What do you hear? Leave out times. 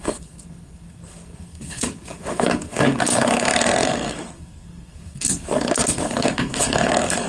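A coiled-spring door stop being flicked by a puppy's paw and mouth, twanging with a buzzing rattle and sharp clicks as it springs back.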